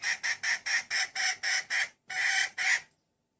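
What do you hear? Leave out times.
Female red junglefowl cackling.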